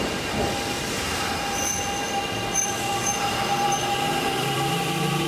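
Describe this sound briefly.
Kintetsu 1253 series electric train pulling away from a station, its wheels rumbling on the rails.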